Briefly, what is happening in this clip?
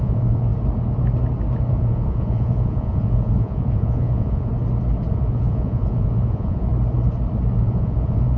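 Steady low hum inside the passenger cabin of an N700S Shinkansen car standing at a station.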